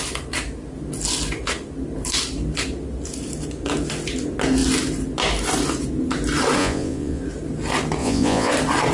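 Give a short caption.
Slime covered in small foam beads (floam) being pressed and kneaded by hand, giving irregular crackles and crunches.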